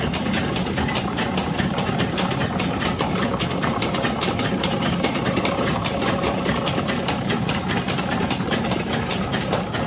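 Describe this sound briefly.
Mustard-oil expeller machine running steadily as it presses mustard seed, a continuous mechanical drone with a fast, even rattle.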